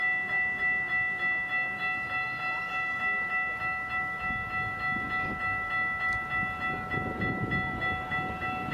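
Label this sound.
crossing bell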